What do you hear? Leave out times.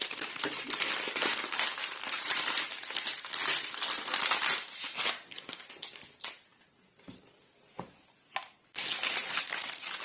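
Clear plastic packaging film crinkling as it is handled.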